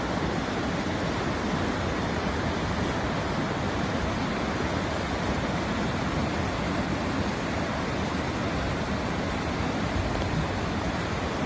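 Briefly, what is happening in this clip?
Swollen mountain river in flood, muddy water rushing past the road as one steady, loud, unbroken rush of noise.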